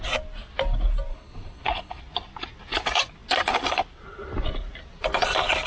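Hard plastic clicks and scrapes as the round gauges are handled and shifted in a Volvo 240 three-dial accessory gauge pod. The clicks come irregularly, in quick runs about two and a half to three and a half seconds in and again near the end.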